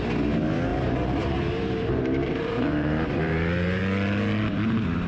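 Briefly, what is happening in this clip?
Dirt bike engines revving up and down while riding, the rider's own blue Yamaha close by with other bikes and ATVs around it; several engine tones overlap, their pitch rising and falling again and again.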